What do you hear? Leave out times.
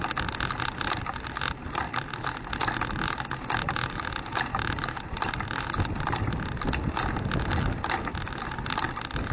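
Handcycle riding along a paved road: frequent sharp, irregular clicks and rattles from its chain and frame over a steady rolling noise.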